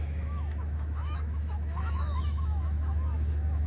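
A group of young women talking and calling out over one another in an excited babble, over a steady low hum.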